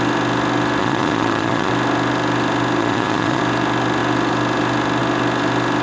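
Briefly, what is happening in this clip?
Loud, steady mechanical hum and buzz that does not change at all.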